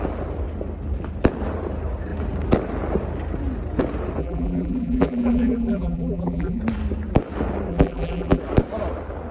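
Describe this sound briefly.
Aerial fireworks going off overhead.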